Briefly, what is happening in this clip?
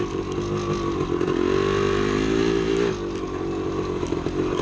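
1975 Yamaha DT250's single-cylinder two-stroke engine running at steady cruising revs under load on a dirt trail. The revs ease off briefly and pick up again a few times.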